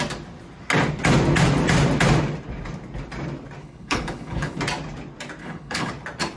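A large screwdriver being wrenched and knocked about in the lock hole of a steel vending machine door, trying to break out a stuck piece of the lock cylinder. It gives sharp metal clanks and rattles: a quick run of about five loud ones about a second in, then lighter, scattered knocks.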